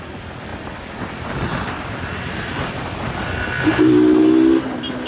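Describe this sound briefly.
Wind and road noise on a moving motorcycle.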